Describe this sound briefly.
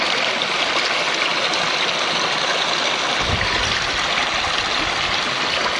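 Shallow river water running steadily.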